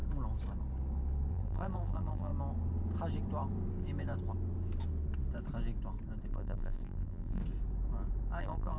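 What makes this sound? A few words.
car interior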